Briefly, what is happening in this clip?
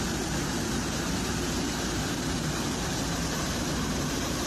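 Industrial crate washing machine running with its chain conveyor moving.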